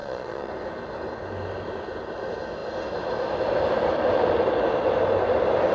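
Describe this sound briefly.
Marpac Dohm Uno fan white noise machine running with a steady rushing hiss. As its cap is turned.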